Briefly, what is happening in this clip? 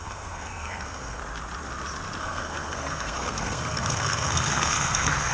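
Steam hissing from a 16mm-scale live steam locomotive, in two spells that each cut off suddenly.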